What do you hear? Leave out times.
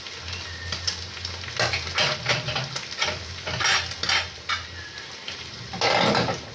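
Minced meat and onion frying in a pan on a gas stove, a steady low sizzle.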